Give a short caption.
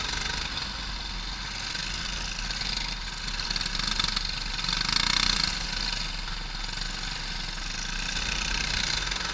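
Briggs & Stratton LO206 single-cylinder four-stroke kart engines running hard at racing speed, heard from the kart's onboard camera, mixed with a steady rush of wind noise. The level stays steady throughout.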